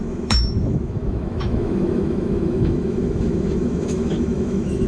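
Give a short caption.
Hand hammer striking hot steel on an anvil.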